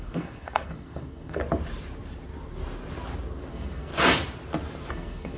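Scattered light knocks and clicks over a low steady hum, with one brief loud rustle about three-quarters of the way in.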